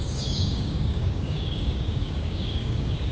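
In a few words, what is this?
bird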